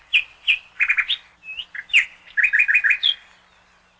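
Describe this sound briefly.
Caged finches chirping: a string of short, sharp chirps.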